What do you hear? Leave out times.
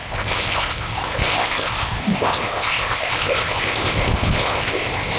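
Wind rumbling on the microphone over small waves lapping on a gravel shore.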